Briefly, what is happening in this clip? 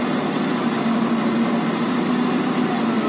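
Komatsu PC450 excavator's diesel engine running steadily under load as it drags a stripped excavator undercarriage on its steel tracks. Brief high metal squeaks and sharp clanks break in several times, mostly in the first two-thirds.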